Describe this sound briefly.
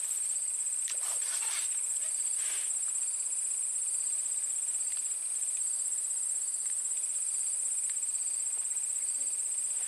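Insects shrilling in one steady, unbroken high-pitched trill.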